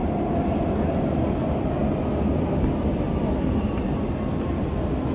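Dubai Metro Alstom train heard from inside the carriage while running through an underground tunnel: a steady rumble of wheels on rails with a faint whine that drifts slowly in pitch.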